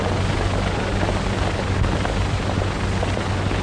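Steady hiss and crackle of an old optical film soundtrack, with a low mains-like hum underneath and a few faint clicks, one sharper pop about two seconds in.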